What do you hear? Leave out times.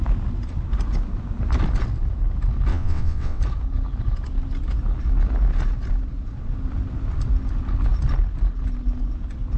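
Heavy electric scooter ridden over a rough, bumpy forest track: a steady low rumble of wind and tyres, with frequent rattling knocks from the frame and suspension over the bumps. A faint motor whine comes and goes.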